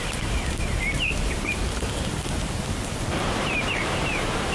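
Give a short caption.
Small birds chirping and twittering again and again over a steady low rumble and outdoor hiss, with a few sharp clicks.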